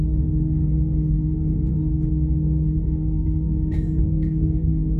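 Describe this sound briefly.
Inside the cabin of an Airbus A321neo taxiing.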